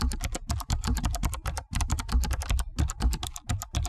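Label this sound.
keyboard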